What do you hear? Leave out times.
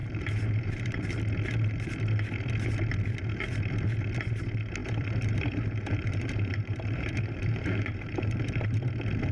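Road bike climbing a steep dirt road, heard from a frame-mounted camera: a steady low rumble of tyres and frame vibration over the dirt, with frequent small clicks and rattles.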